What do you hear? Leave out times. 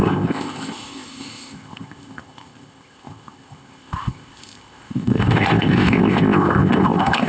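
Scuba diver's regulator exhaust.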